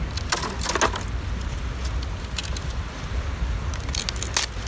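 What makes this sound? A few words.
metal clinking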